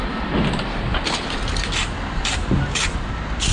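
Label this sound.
trowel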